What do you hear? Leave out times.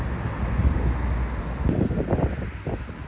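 Wind buffeting the microphone in uneven gusts, over the sound of passing road traffic.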